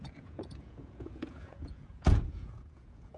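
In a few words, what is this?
van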